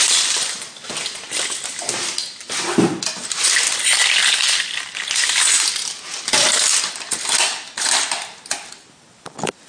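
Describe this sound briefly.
Irregular rustling and light clinking from a phone camera being handled and moved around a parked motorcycle, with no engine running.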